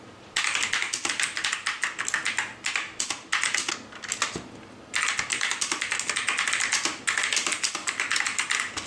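Fast typing on a Gamdias Hermes E1 mechanical keyboard, a rapid run of key clicks that starts about half a second in, pauses briefly near the middle, then resumes.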